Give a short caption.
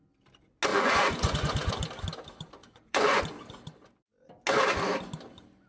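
An engine being cranked over and over but failing to start: a series of false starts, each catching briefly and dying away.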